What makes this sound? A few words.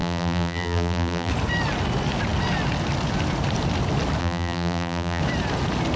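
animal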